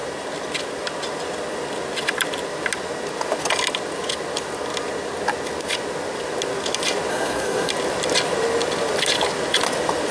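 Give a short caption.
Scattered light clicks and taps of hand marking tools (dividers, a sliding bevel and a pen) being handled and set against a wooden board while dovetail tails are laid out, over a faint steady hum.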